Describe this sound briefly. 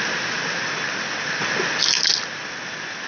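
Steady rush of flowing river water.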